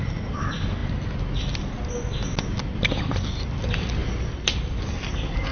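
Insect trilling in a steady, high, rapidly pulsing note that breaks off briefly about four and a half seconds in. A few sharp clicks, the loudest about four and a half seconds in.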